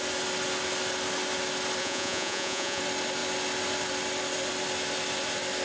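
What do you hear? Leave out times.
Router spindle on a Mostly Printed CNC machine running steadily at high speed as the bit cuts an outline in fibreboard, a constant motor whine.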